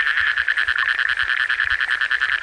Lake Luknas, Lithuania, underwater activity
there is no footbridge from the last year visit, but there are a lot of underwater activities
Vyžuonos, Lithuania, 25 July